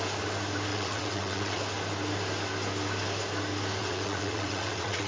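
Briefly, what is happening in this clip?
Late-1980s Hoover Electron 1100 (A3394) front-loading washing machine running mid-cycle, its drum turning steadily through sudsy water. A steady low hum from the machine with water swishing over it, unbroken throughout.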